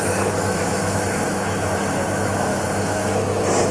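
Steady low electrical hum with a faint even hiss while a buttered sandwich toasts in a flat pan on a glass-top electric cooktop.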